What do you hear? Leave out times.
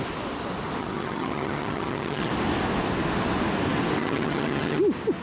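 Small surf breaking and washing up a sandy beach, a steady rush that swells and eases.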